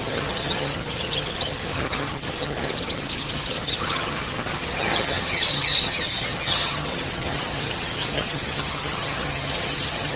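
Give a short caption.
Small birds chirping repeatedly in short quick notes, many of them falling in pitch.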